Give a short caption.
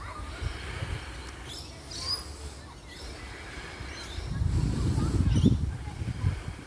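A flock of corellas foraging on the ground, giving scattered short calls.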